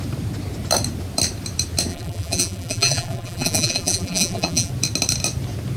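A run of faint, short, sharp clicks at irregular spacing, about a dozen of them, starting about half a second in and stopping shortly before the end.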